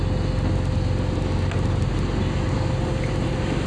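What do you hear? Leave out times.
A boat's engine running steadily under way, a low even drone with a steady noise over it.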